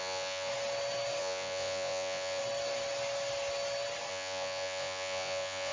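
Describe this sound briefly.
Koblenz WD-2.5 L 2.5-gallon, 2.5 HP wet/dry shop vacuum switched on.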